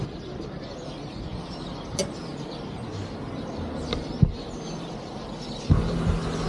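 Outdoor ambience with faint bird chirps and a few short sharp clicks. A louder low steady hum starts about five and a half seconds in.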